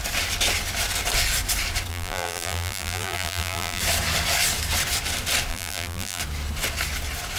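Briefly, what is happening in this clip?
Paper towel wiped and rubbed over the cast aluminium mating surface of a gearbox bell housing to clean it with brake cleaner: faint, irregular scratchy strokes over a low steady hum.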